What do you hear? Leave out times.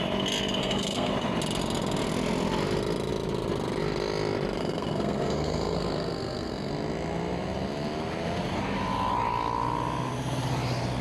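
Vintage two-stroke Vespa scooters riding past one after another, their engine notes rising and falling as each passes.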